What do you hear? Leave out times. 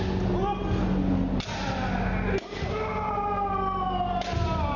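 Kendo practice.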